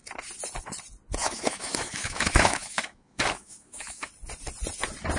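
Paper pages of printed notes rustling and crinkling as they are handled and turned, in irregular bursts with a couple of brief gaps.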